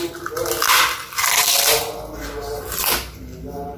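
Crisp kerupuk cracker being bitten and crunched in the mouth: a sharp bite about a second in, a loud stretch of crunching around one and a half seconds in, and another crunch near three seconds.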